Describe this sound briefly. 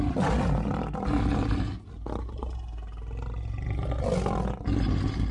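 Lion-like roars and growls in a string of calls with a deep rumble underneath, broken by many sudden cuts. This is a sound-designed reconstruction of the extinct American lion's voice, not a recording of a living animal.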